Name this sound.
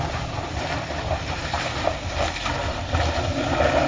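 SUV engine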